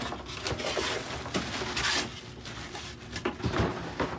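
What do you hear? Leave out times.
Parts of a black steel mesh letter-tray organizer being unpacked and handled.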